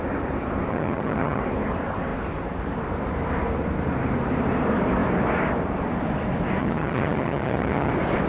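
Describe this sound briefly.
Airbus A350-900's Rolls-Royce Trent XWB turbofan engines running loud, a steady jet roar.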